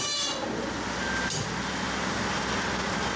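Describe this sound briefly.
Heavy diesel engine running steadily.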